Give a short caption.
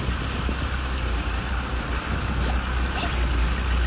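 Mariner outboard motor running steadily, a constant low drone as it drives the boat along.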